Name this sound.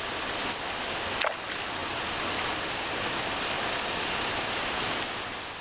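rain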